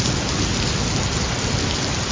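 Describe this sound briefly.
Steady rain with two rolls of thunder.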